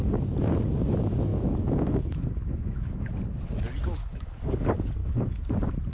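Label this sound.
wind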